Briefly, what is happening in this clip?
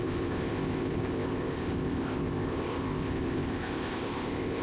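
Motorboat engine running steadily at speed, with water rushing past the hull and wind on the microphone.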